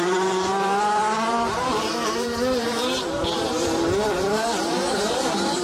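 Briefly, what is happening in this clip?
FTX Punisher RC buggy's Nutech Thunderbolt II nitro engine, running through a Jet Pro tuned pipe with the stinger fitted, revving under throttle as the buggy is driven.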